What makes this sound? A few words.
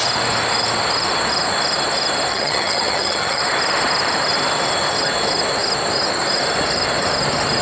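train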